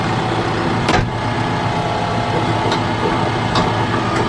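TYM T654 tractor's diesel engine running steadily, with one sharp knock about a second in and a couple of lighter clicks later.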